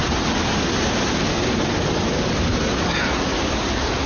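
Steady rushing noise of a waterfall's falling water.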